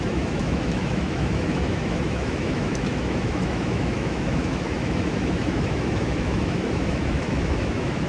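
Steady rush of running water from a small cascade spilling over a stone wall into a hot-spring pool.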